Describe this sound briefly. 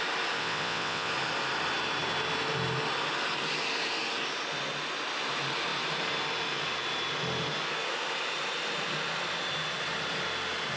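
Corded electric hand drill running steadily with a constant whine as it bores holes into a wooden board.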